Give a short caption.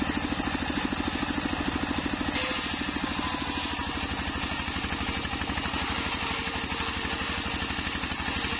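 Horizontal single-cylinder diesel engine running steadily, belt-driving a circular saw blade. The blade cuts through sea hibiscus (waru) wood at times.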